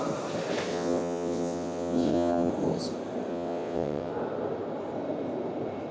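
Steady exhibition-hall background noise with distant, indistinct voices and a few faint clicks.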